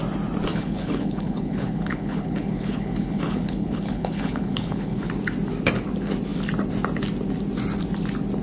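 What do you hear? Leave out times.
A person chewing and crunching crisp fuchka (pani puri shells and filling).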